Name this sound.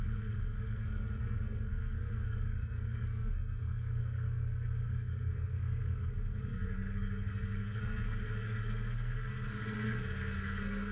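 truck exhaust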